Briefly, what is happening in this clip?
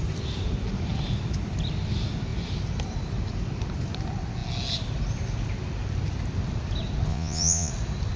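Birds chirping and calling.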